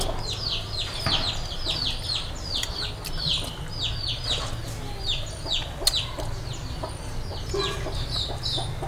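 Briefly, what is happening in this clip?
Chicks peeping nonstop.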